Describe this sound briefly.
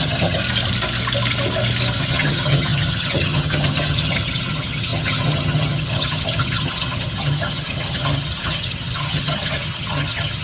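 Kitchen faucet running steadily into a stainless steel sink, the stream splashing over hands rinsing pennies, with a low steady hum underneath.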